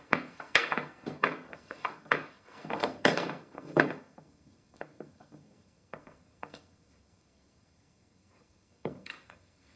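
Hard objects being handled and set down: a quick run of knocks and clunks over the first four seconds, then a few scattered ones and a single knock near the end.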